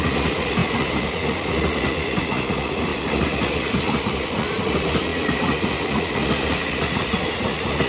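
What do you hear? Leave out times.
Indian Railways electric locomotive horn sounding two long blasts.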